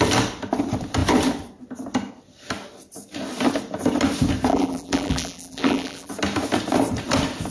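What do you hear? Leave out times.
Sewer inspection camera being pushed through a drain pipe: dense, irregular clicking, scraping and knocking of the camera head and push cable in the pipe.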